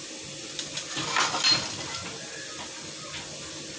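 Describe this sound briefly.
A few light clicks and clinks of kitchen dishes.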